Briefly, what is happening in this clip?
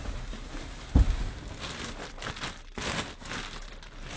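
Clear plastic packaging bag crinkling and rustling as it is handled around a boxed canister vacuum cleaner and pulled open.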